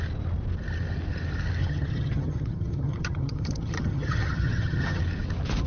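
Steady low motor drone, with a few sharp clicks and knocks near the end.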